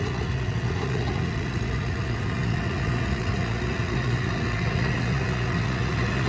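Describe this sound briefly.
Tractor engine running steadily as it pulls a disc plough through dry soil.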